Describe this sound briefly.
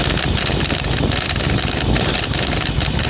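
A motor vehicle's engine running.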